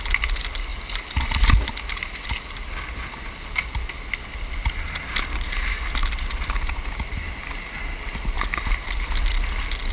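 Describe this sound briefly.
Mountain bike rolling along a loose gravel track: tyres crunching over stones and the bike rattling, under a steady low rumble of wind on the microphone. A few sharp knocks come from bumps.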